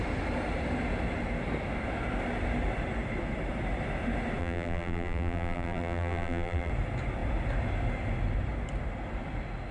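Red double-deck regional train running across an elevated brick railway viaduct, a steady rolling rumble of wheels on rails.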